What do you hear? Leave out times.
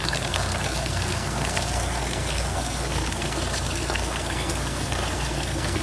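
Water from a drum's tap pouring into a metal pot of freshly boiled eggs to cool them.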